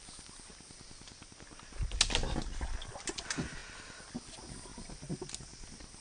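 Steady high insect drone over a shallow stream, with a burst of close knocks and a rumble about two seconds in as a bamboo pole and PVC water pipe are handled in the water, then a few single clicks.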